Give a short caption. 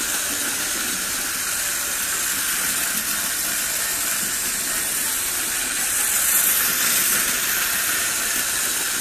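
Two Märklin model trains, one of them a 3078 DHG 500 diesel shunter, running on Trix three-rail metal track: a steady whirring hiss of small electric motors and metal wheels rolling over the rails.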